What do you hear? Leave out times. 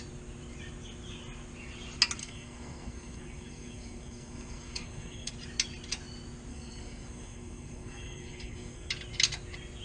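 Outdoor ambience of birds chirping over a steady low hum, with a few sharp metallic clicks from a hand tool on the motorcycle's footpeg and exhaust mount fittings.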